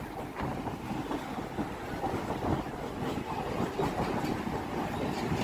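Mumbai suburban electric local train running at speed, heard from inside the carriage by an open window: a steady rumble of wheels on the track with wind noise on the microphone.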